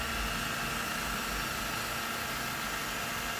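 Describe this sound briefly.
Handheld electric rotary polisher running with its pad pressed against a car door's paintwork, buffing out scuffs and scratches.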